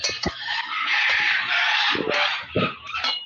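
Knocks and clatter of stainless steel mixing bowls and kitchen utensils being handled on a table, with a loud hissing noise in the middle.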